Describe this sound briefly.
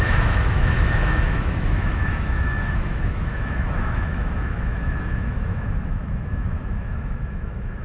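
Airliner cabin noise in flight.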